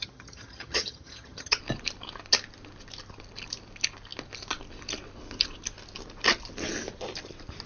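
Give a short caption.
Close-miked chewing and crunching of crispy fried chicken, with many small crisp crackles and wet mouth clicks scattered throughout.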